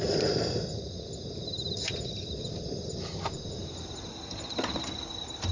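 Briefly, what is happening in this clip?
Crickets chirping steadily throughout.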